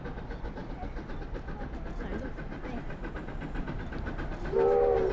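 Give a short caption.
Steam locomotive hauling a passenger train up a bank, its exhaust beats and running noise growing louder as it approaches.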